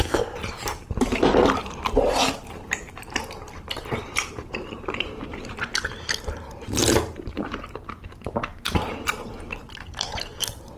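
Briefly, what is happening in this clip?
A person eating spicy mala tang close to the microphone: chewing and biting, with many short, irregular clicks and mouth noises.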